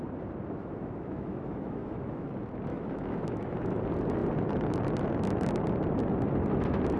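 Falcon 9 first stage with its nine Merlin engines at full thrust during ascent: a deep, continuous rocket roar that grows louder about three and a half seconds in, with a ragged crackle setting in on top.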